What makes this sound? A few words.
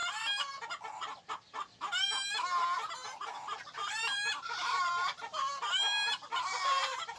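chicken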